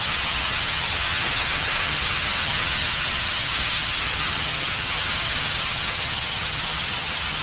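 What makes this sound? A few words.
hiss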